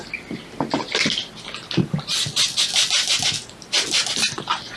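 Clear plastic package crinkling and rustling in the hands in a few short, crackly bursts as a pad is pulled out, with light scattered clicks.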